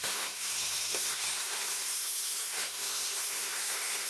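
PT31 plasma torch cutting sheet metal: a steady loud hiss of air and arc with a few sharp pops. It is fitted with a damaged (half) swirl ring, so it cuts badly, melting out the side of the cut instead of cutting through.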